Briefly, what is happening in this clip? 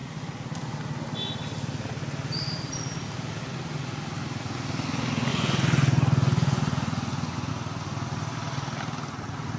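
A motor vehicle passing by.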